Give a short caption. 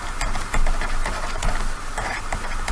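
Many quick, faint clicks of a pen stylus tapping dots onto a drawing tablet, over a low steady hum.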